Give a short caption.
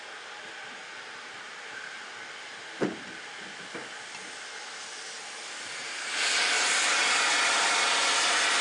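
Steam locomotive simmering with a steady hiss.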